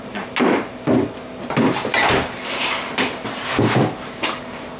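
Black weight plates being set down one after another on a package-tray board, a series of about seven clunks and knocks with some scraping between them.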